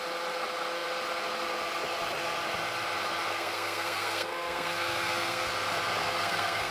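Hand-held immersion blender running steadily with its shaft submerged in a pot of chunky fish and tomato soup, puréeing it smooth.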